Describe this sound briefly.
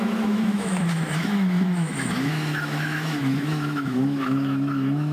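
Honda Civic race car's engine at high revs through a hairpin.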